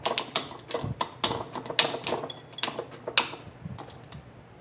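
Pieces of diced onion dropped by hand into glass mason jars, clicking and tapping against the glass in a quick irregular run for about three and a half seconds. Midway through one strike makes the jar ring briefly.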